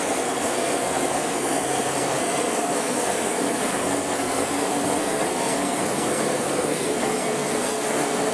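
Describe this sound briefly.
Viscondinox stainless steel fruit pulp processing line running: steady, unbroken machine noise from the motor-driven elevator conveyor and pulping machines, with a continuous high hiss that fits the water spray washing the fruit on the conveyor.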